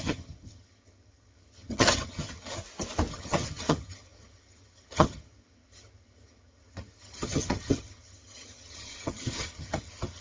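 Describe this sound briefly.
Kittens play-fighting on a board: irregular bursts of claws scratching and paws scuffling, with sharp clicks and light knocks.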